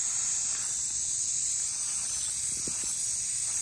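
Hunter MP2000 rotator sprinkler nozzle running, a steady hiss of spraying water close by.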